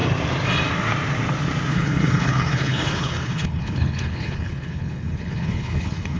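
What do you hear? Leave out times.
Steady low road and engine noise heard from inside the cabin of a Honda Elevate as it drives along a street.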